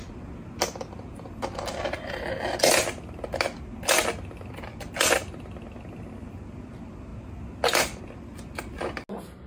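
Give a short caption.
A kitten bats and bites a hard plastic toy on a laminate floor, making a scatter of sharp plastic clicks and clacks over a low steady room hum.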